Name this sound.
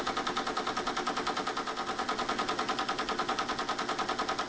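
teletype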